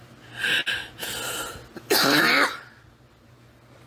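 A woman sobbing: two short, cough-like breathy sobs, then a louder voiced sob with a wavering pitch about two seconds in.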